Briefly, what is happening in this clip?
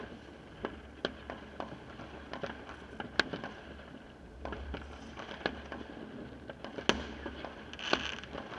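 Fireworks and firecrackers going off, many sharp bangs and cracks at irregular intervals, a few of them louder.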